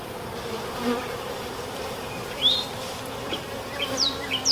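Honeybees buzzing around their hive, a steady hum, with a few short, high, falling chirps near the end.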